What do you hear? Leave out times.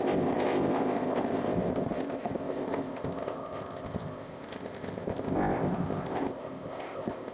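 Hurricane-force wind and driving rain buffeting the microphone, with a constant clatter of small clicks and rattles from rain and wind-blown debris on the street.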